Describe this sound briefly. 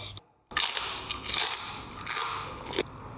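Close-miked eating sounds: biting into and chewing chunks of lechon pork.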